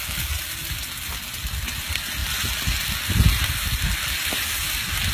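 Food frying in hot oil in a cooking pot, a steady sizzling hiss, with irregular low rumbles underneath.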